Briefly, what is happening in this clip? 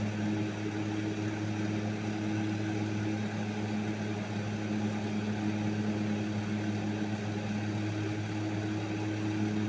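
A steady low machine hum with a few fixed tones that do not change.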